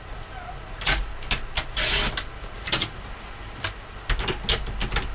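Paper trimmer cutting cardstock: a sharp click about half a second in, then the blade sliding through the card in a short rasp, followed by several lighter clicks and taps as the card and trimmer are handled.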